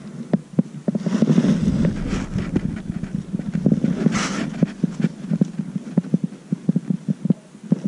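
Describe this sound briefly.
Ginger-and-white kitten purring steadily close to the microphone, a low throbbing rumble, with a few brief knocks and rubs of handling.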